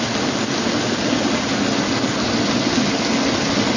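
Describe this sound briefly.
Heavy rain pouring steadily onto trees and paved ground.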